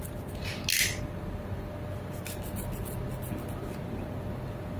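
Pen knife cutting into a foam case insert: a short hissing slice about a second in, then a few faint scratchy strokes.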